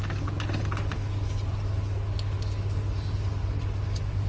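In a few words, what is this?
hamster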